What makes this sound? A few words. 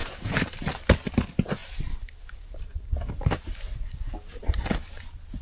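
footsteps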